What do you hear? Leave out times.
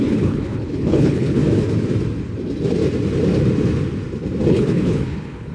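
Autorack freight cars rolling past on the rails.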